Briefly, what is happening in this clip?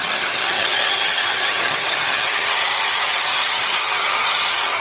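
Corded reciprocating saw running at full speed, its blade cutting through thick shrub roots in the soil.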